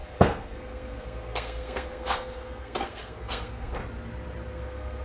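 A sharp knock about half a second in, then several lighter clicks and taps, over a steady hum.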